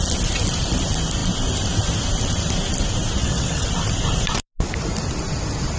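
Skewered pig organs sizzling over a wood fire, a steady hiss with scattered small crackles. It cuts off abruptly about four and a half seconds in, and a quieter, even hiss follows.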